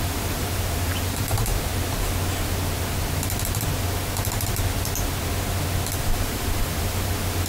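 Computer keyboard keystrokes and mouse clicks in small scattered clusters of a few sharp clicks each. A louder, low, dull bump comes about six and a half seconds in.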